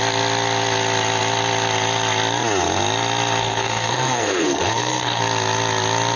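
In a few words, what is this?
hatchet, chainsaw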